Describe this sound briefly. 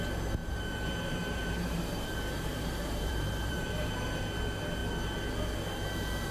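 Steady machine drone: a low electrical hum with a thin high-pitched whine over it, running unchanged throughout.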